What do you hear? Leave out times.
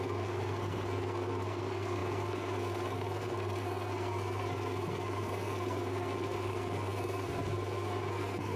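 Small workshop lathe running with a steady hum while a hand-held cutting tool shapes the cap and finial of an ebonite fountain pen.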